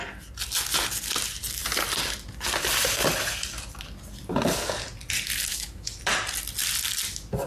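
Cardboard box and packaging being handled and moved: irregular rustling with short sharp clicks.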